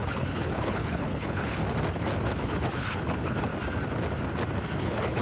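Wind buffeting the microphone over the steady running noise of a moving passenger train, heard from an open coach window.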